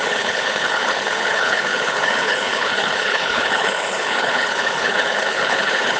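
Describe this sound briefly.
Laplosh hand-pushed electric cultivator's single-phase motor running under load as it cuts a potato furrow in tilled soil, a steady, even whine.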